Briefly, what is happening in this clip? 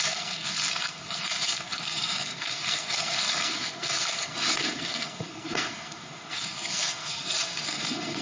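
Aluminium foil crinkling and rustling as a food parcel is folded and crimped shut by hand.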